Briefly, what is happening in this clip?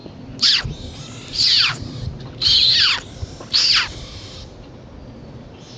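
Young pine martens calling.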